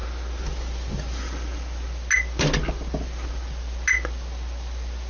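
Two short, sharp clicks about two seconds apart, with a faint tick after the first, over a steady low hum: multimeter test probe tips being set against the metal terminals of a cassette deck's solenoid.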